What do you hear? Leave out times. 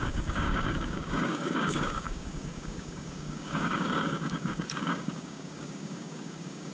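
Spinning reel being cranked in several short bursts, with a few sharp clicks, as a lure is cast and retrieved.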